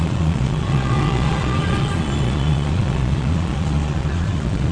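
Dense scooter and motorbike traffic moving at a crawl, many small engines running together close around the rider's own scooter as a steady low rumble.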